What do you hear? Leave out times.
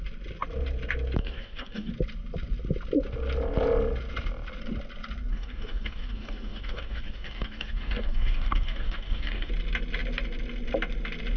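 Underwater sound picked up through a camera housing: scattered clicks and knocks over a low rumble.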